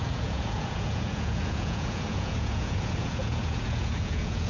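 Classic cars driving slowly past at low revs, a steady low engine rumble that grows louder near the end as an MGB roadster comes closer.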